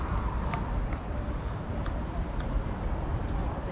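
Steady outdoor ambience of an open-air shopping plaza: an even background noise with a low rumble, faint voices and a few light clicks.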